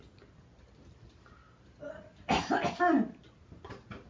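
A person coughing, two quick coughs a little past halfway through, against quiet room tone.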